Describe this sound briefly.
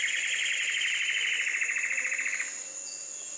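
Plumbeous antbirds, a female and a male, duetting.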